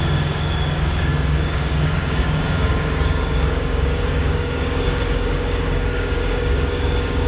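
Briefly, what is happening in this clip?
LS XU5055 tractor's diesel engine running steadily while the tractor drives, heard from inside the closed cab, with a faint high whine that drifts slowly up and down in pitch over the engine note.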